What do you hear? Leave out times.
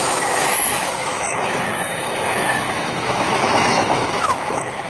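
Electric train running on rails, with wheel squeal and clicks over rail joints.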